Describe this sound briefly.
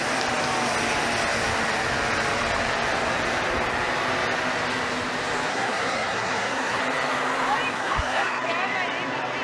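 Small Bambino-class racing kart engines running around the track as a pack, their pitch rising and falling as they accelerate and brake, over a steady wash of background noise.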